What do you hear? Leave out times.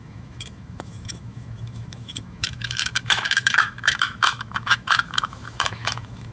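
Small plastic lunchbox-shaped eraser case being handled, its erasers and lid rattling.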